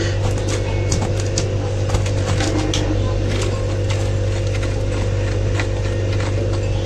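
Metal spoon scooping a dry ground fig-and-sesame mix from a plastic tub into a small bowl, giving a few faint clicks and light scrapes over a steady low hum.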